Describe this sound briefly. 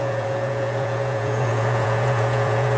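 Metal lathe running steadily under power.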